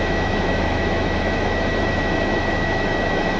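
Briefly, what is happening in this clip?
Airbus H145 helicopter heard from inside the cockpit while air-taxiing at low speed: the steady noise of its twin turbine engines and rotors, with a constant high whine over a low rumble.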